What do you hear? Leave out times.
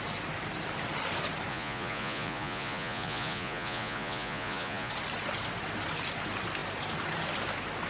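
Steady hiss of running water, with scattered small clicks and a few brief rustles.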